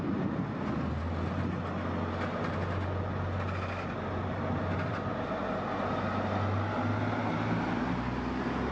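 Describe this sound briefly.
Fire trucks pulling out and driving off: heavy engines running and accelerating, over a steady road and traffic hum. A pitched tone glides up and down over the engines at times.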